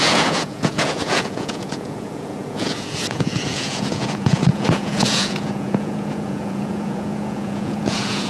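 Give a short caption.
Scattered sharp clicks and brief rustling.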